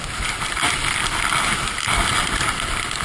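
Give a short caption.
Skis swishing and hissing through deep powder snow in a steady run of turns, with irregular louder swishes and a low wind rumble underneath.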